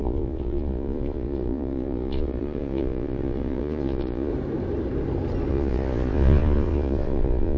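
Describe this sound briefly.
Steady low rumble of a bicycle ride, wind and tyre noise on the camera.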